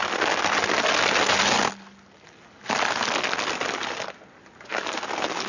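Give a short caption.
Crackling and crunching of a large cardboard box of chocolate candy being crushed under a car tyre. It comes in several separate stretches that start and stop abruptly.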